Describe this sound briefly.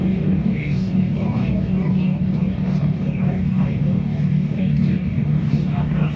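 Race car engines running on the circuit as a steady drone under crowd chatter.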